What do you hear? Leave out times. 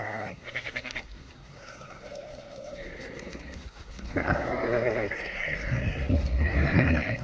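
Sheep bleating again and again, about eight or nine calls from several animals, some high and some deeper, one long and wavering. They are calling for their morning feed as a keeper with a feed bucket walks among them.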